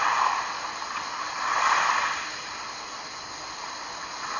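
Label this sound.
sea waves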